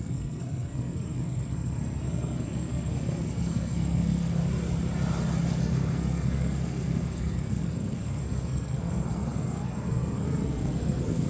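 Distant motor engine droning steadily, growing louder about three and a half seconds in and again near the end, with a thin, steady high-pitched tone above it.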